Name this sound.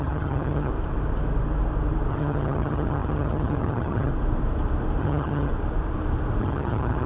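car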